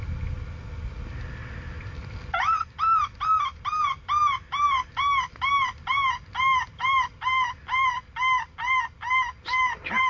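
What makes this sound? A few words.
predator call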